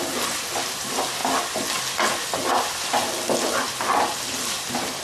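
Chopped onions sizzling in hot coconut oil, stirred with a wooden spatula that scrapes round the black pot in irregular strokes over a steady frying hiss.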